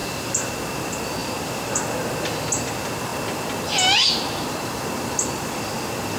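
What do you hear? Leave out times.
Great horned owls hooting to each other.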